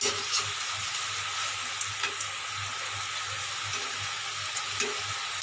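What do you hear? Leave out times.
Onion pakoras deep-frying in hot oil in a kadai, a steady sizzle, with a few sharp clicks and scrapes of a steel wire skimmer against the pan.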